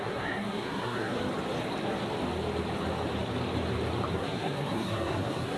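Steady bubbling and splashing of aquarium aeration, air rising through the water of crowded guppy tanks. A low steady hum comes in about halfway through.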